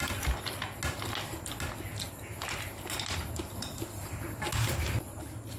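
Steel spoon scraping and clinking in a steel bowl as spiced puffed rice is scooped out onto a ceramic plate, with light irregular scraping and rustling and one sharper clink a little before the end.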